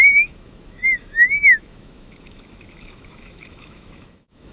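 Three loud, short whistled notes in quick succession, each rising and then falling in pitch.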